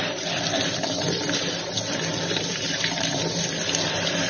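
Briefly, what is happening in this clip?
Kitchen tap running in a steady stream, splashing over hands rinsing raw chicken innards and into a plastic colander in a stainless steel sink.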